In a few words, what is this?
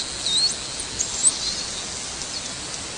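dolphin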